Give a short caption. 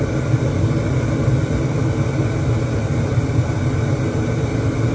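A small backyard furnace firing, its burner running with a steady rushing noise over a low rumble. The level steps up and down a few times between shots.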